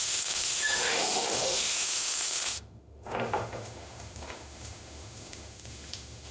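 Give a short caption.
Burger bun frying in ghee and butter in a pan, sizzling.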